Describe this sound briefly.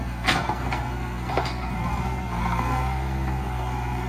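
2009 JCB 3CX backhoe loader's four-cylinder diesel engine running as the loader arms work the bucket.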